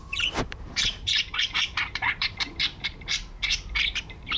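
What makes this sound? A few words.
budgie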